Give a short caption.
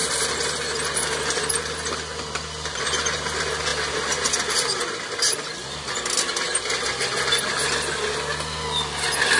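Small crawler bulldozer's diesel engine running, its note rising and falling as it pushes dirt.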